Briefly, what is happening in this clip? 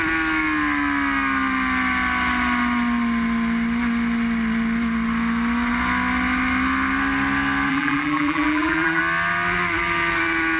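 Onboard sound of a sport bike's inline-four engine running hard on a racetrack, its note sinking slowly and climbing again several times as the rider eases off and accelerates.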